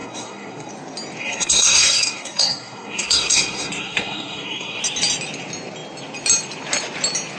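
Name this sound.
glass prisms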